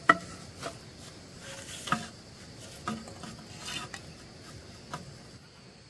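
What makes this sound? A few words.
woodworking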